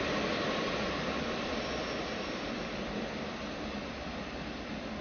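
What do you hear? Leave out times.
Rhaetian Railway panorama-car train running away around a curve, its wheels rumbling on the rails and the sound fading steadily as it recedes.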